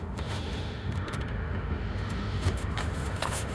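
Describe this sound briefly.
A bunch of keys jangling and clinking as they are carried and used to unlock a door.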